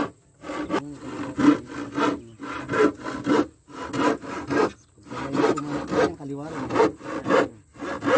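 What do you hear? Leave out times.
Handsaw cutting through a board with quick back-and-forth rasping strokes.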